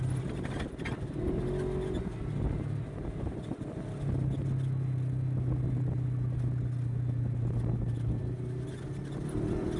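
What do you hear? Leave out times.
Side-by-side UTV engine running while driving on a dirt track, a steady drone that falls away and comes back as the throttle changes.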